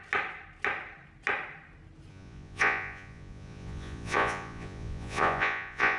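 Chef's knife chopping an onion on a bamboo cutting board: sharp knocks of the blade on the wood, a quick run of about three a second at first, a pause of about a second, then slower, spaced chops.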